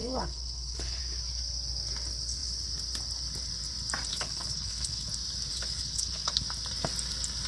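Breaded fish pieces sizzling in pork lard, with scattered sharp pops. The lard is not yet fully hot. A steady high-pitched insect chorus runs throughout.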